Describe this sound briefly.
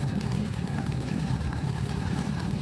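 Velocity XL's piston aircraft engine running steadily at idle, turning a three-bladed carbon-fiber Aero Composites pusher propeller.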